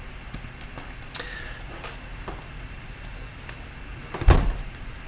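A dull, heavy thump about four and a half seconds in, followed just under a second later by a sharper knock, over faint scattered clicks.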